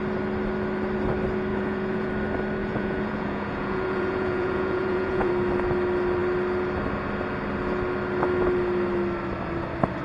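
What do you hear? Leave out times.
A Grove hydraulic crane's engine and hydraulics running steadily.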